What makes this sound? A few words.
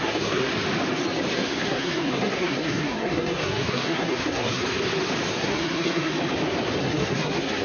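freight train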